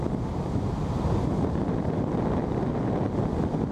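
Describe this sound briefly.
Steady airflow buffeting the microphone of a camera mounted on a glider under aerotow.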